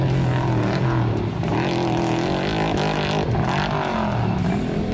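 Off-road race truck engine running hard, its pitch rising and falling as the driver works the throttle through the track.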